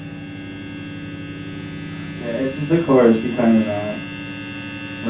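Steady electrical hum and buzz from idling guitar amplifiers, a stack of constant tones with no playing over it. A person's voice breaks in briefly a few times about halfway through and near the end.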